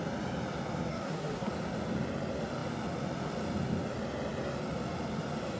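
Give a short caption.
Gas torch flame burning with a steady rushing hiss as it plays over a wire-wrapped wooden ramrod, wavering slightly as the flame is moved.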